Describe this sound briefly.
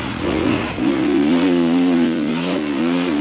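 Dirt bike engines revving up and down under constant throttle changes as the bikes climb a steep off-road slope.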